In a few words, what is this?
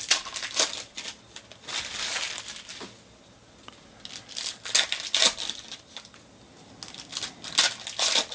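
card pack wrapper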